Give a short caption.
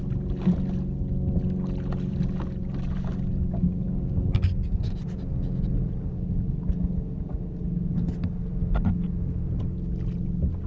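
Boat motor running with a steady hum, while a hooked bass splashes at the surface. Sharp knocks and splashes come now and then as the fish is fought and landed at the boat's bow.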